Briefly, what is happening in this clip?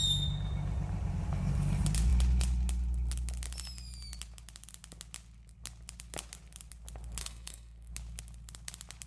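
Consumer fireworks.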